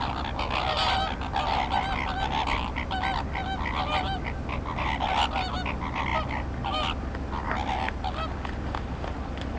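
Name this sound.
flamingo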